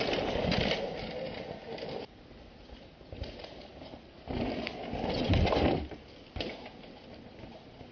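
Downhill mountain bikes passing on a dirt trail, tyres crunching and scraping over the soil with the bike rattling, in two separate passes; the first breaks off abruptly.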